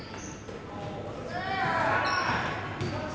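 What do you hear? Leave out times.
Basketball game in an echoing gym: a ball bouncing on the hardwood floor in repeated sharp knocks, with voices calling out across the hall.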